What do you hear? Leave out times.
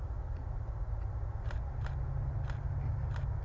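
Airbus A400M Atlas's four TP400-D6 turboprops and propellers.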